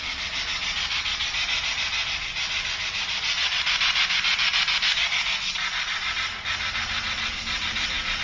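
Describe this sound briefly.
Spirit box (ghost box) radio sweeping rapidly through stations: a steady hiss of radio static, finely chopped by the scan.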